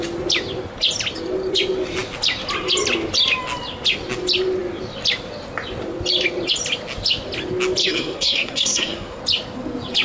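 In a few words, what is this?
birds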